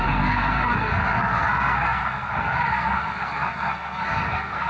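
A huge flock of snow geese calling all at once: a dense, unbroken din of many overlapping honks, easing a little near the end.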